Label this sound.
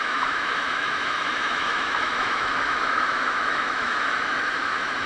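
river rapids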